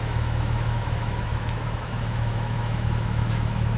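Steady low mechanical hum with a constant drone.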